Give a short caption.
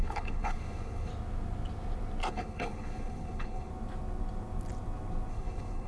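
Scattered light clicks and taps of a metal fork against a plastic cutting board while bones are picked out of a cooked red mullet, over a steady low hum.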